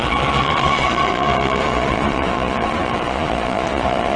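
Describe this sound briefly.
DB class 442 Talent 2 electric multiple unit running past close by.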